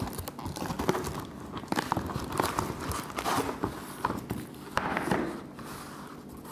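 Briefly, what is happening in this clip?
Hands unpacking a shoe delivery: cardboard boxes and flaps scraping and knocking, with paper and plastic wrapping crinkling and rustling in irregular bursts.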